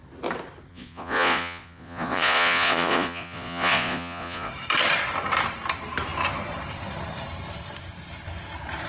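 Sunex low-profile steel floor jack clanking and rattling as it is rolled over a doorway threshold onto a concrete floor: a series of sharp knocks and clanks, loudest about two and a half and five seconds in, then quieter.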